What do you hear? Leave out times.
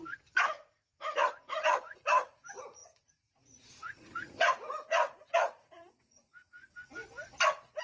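A female snake-hunting dog barking over and over, in runs of several barks with short pauses between, and a few thin high cries among them.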